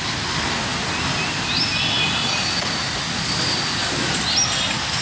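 Outdoor ambience: a steady background hiss with short, high bird chirps that rise and then hold, about every couple of seconds. A single sharp click about two and a half seconds in is the loudest sound.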